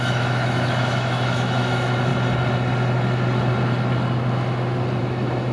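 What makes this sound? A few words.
combine harvester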